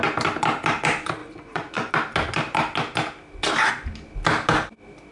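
Metal spoon beating thick homemade yogurt in a plastic bowl to break up its lumps: a quick run of knocks and scrapes against the bowl, about six strokes a second. It slows to a few heavier strokes and stops about four and a half seconds in.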